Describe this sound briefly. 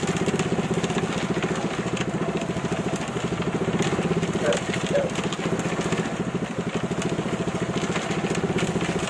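Small drum concrete mixer running steadily with a concrete mix tumbling in the turning drum.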